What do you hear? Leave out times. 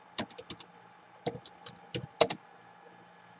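Typing on a Gateway laptop's built-in keyboard: irregular runs of quick key clicks broken by short pauses, over a faint steady hum.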